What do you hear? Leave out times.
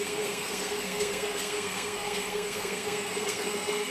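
Wire-making machinery of an insulated aluminium wire line (extruder, capstan and winding wheels) running: a steady mechanical din with a strong constant hum and a fine rattle of small clicks.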